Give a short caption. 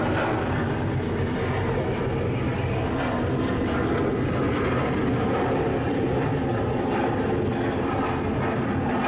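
Air Canada Airbus A330 climbing out after take-off, its twin jet engines at climb power making a steady rumble.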